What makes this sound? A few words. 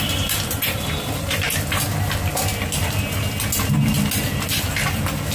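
frying eggs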